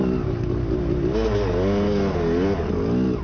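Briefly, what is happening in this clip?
Yamaha YZ250 dirt bike's two-stroke engine running under the rider, its pitch rising and falling again and again as the throttle is opened and closed.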